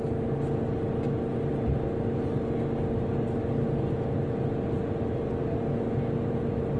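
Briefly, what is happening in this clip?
Steady hum in the cabin of a Shiokaze limited-express electric train standing at a station, with two steady whining tones from its onboard equipment running while stopped.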